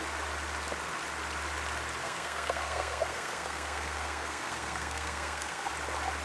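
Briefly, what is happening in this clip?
Shallow, rocky river flowing steadily, with rain falling.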